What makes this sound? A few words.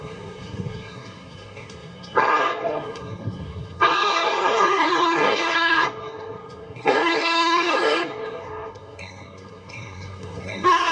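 train horn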